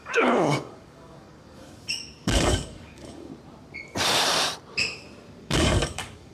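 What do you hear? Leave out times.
A 315-pound barbell with rubber bumper plates being deadlifted for reps.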